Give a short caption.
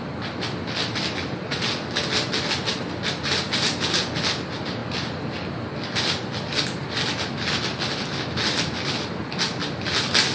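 Cubicle Magnetic WuShuang 5x5 speed cube being turned at speed-solving pace.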